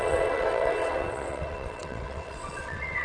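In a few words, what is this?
train horn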